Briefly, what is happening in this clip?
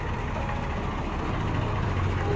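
Truck engine running steadily at a low, even speed.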